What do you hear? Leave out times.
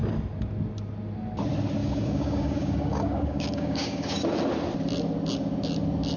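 Hand tools working on a diesel engine's fittings: metal scrapes and clinks.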